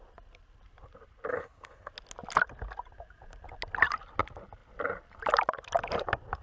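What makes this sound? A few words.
water splashing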